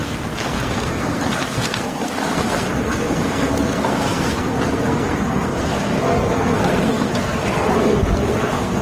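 Wind rumbling on the microphone over small waves lapping in shallow water. The sound cuts off suddenly near the end.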